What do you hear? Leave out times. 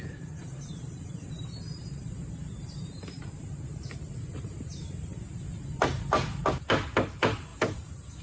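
Sharp, ringing strikes of a hand tool on round wooden poles of a pole frame.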